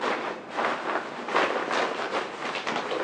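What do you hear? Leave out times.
Fabric rustling and crumpling as a folded Elinchrom Rotalux Deep OctaBox softbox and its white diffuser are stuffed into the softbox's carry bag.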